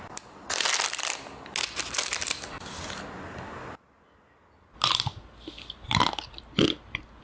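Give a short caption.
Crisp cracking and crunching of a Magnum ice cream bar's chocolate shell studded with nut pieces, as a string of sharp cracks in the latter half. Earlier there is a steady low hum and a stretch of crackly rustling.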